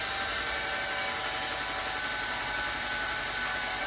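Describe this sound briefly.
Belt sander running, with a small wood-and-resin knife handle scale pressed against the abrasive belt: a steady motor whine under the hiss of sanding, with grinding tones that rise and fade as the piece is pressed and eased off.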